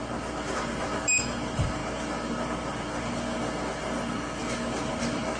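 A single short, high beep from the Creality CR6-SE printer's touchscreen as a menu button is tapped, just under one and a half seconds in, over a faint steady hum.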